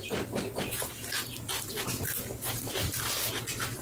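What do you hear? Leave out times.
A person eating rice and fish by hand from a steel plate: faint, scattered clicks and smacks of chewing and of fingers working the food on the plate, over a low steady hum.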